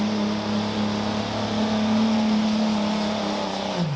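Dodge Ram 3500 dually's Cummins turbo-diesel engine held at full throttle under heavy load as it drags a pulling sled, its pitch steady. About four seconds in, the engine note drops sharply as the throttle is let off at the end of the pull.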